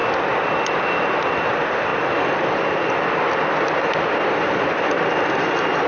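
Distant freight train hauled by a heavy diesel locomotive: a steady drone of the engine mixed with the rumble of the wagons rolling, with a faint high steady tone and a couple of light clicks.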